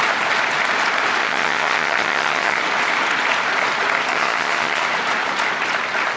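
Audience applauding, a steady, sustained round of clapping from a seated crowd.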